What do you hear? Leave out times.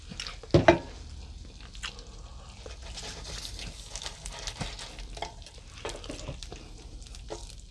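Close-miked eating sounds: wet chewing and biting of grilled mackerel, broken by irregular sharp clicks of wooden chopsticks against the dishes and the grill pan.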